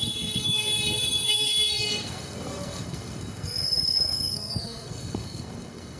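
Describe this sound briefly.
A plastic courier mailer being handled and torn open by hand. Over it come high-pitched, horn-like tones.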